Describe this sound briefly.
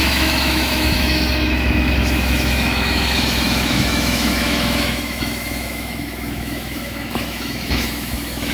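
Glider launch winch's engine running steadily as it reels the launch cable back in after the glider's release.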